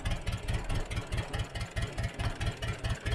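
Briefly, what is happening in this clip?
Happy Farmer Model B 12-24 tractor's engine running with an even, rapid pulsing beat as the tractor is driven.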